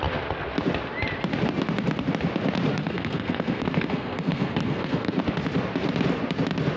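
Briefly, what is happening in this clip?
Fireworks grand finale.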